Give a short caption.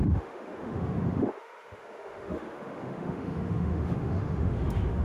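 Wind buffeting a phone microphone.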